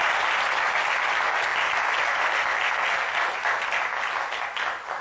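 Audience applauding, many hands clapping in a dense patter that thins out and fades near the end.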